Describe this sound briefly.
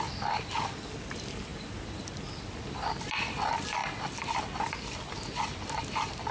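Raw carp being handled and cut on a bonti blade: irregular short wet squelches and clicks.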